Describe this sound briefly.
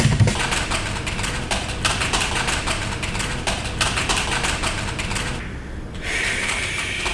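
Rapid typing on a computer keyboard, a quick patter of key clicks.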